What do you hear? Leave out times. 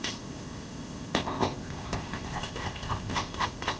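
Small irregular clicks and taps of a precision screwdriver turning out the tiny screws of a 2011 Mac mini's Wi-Fi card.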